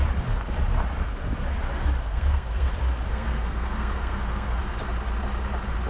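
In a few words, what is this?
truck engine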